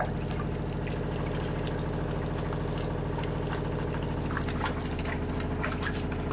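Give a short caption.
Water sloshing and splashing in a sink as a small kitten is bathed.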